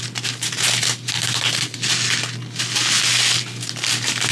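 Crinkling of clear plastic drill packets being handled, in irregular bursts of crackle with louder stretches about a second in and again past three seconds.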